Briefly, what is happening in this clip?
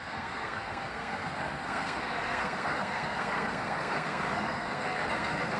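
An R160 subway train running through a station without stopping.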